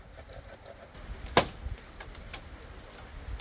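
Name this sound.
tool strikes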